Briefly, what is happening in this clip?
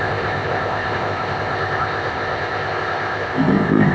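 Motorcycle engine running at road speed with wind noise on the helmet-mounted camera.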